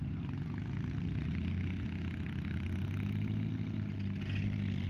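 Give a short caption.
Antique farm tractor engines running under heavy load while pulling a weight-transfer sled.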